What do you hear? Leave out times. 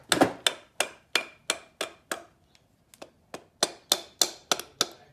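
Repeated sharp knocks as a stubborn crankshaft assembly is worked loose from a small two-stroke outboard's crankcase block: a few scattered knocks.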